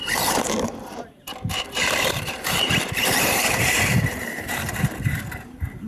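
Radio-controlled monster truck driving across a dirt track, its motor whining with a steady high note for a couple of seconds as it spins its tyres and throws up dirt.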